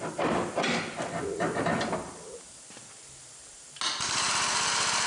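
Metal clinks and knocks as a pull clamp and chain are set on a damaged quarter panel. About four seconds in, a frame-straightening machine's pump starts suddenly and runs with a steady, rapid pulsing noise, tensioning the chain for the pull.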